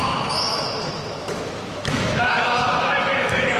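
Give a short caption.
A basketball being bounced on a wooden court during a game, the bounces echoing in a large sports hall, with voices talking and calling over it almost throughout.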